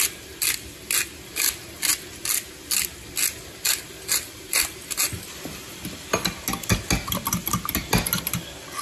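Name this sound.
pepper mill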